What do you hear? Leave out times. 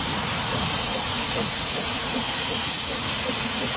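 Narrow-gauge steam locomotive moving slowly with its cylinder drain cocks open, blowing out a loud, steady hiss of steam that starts suddenly at the outset, with a few low swells underneath.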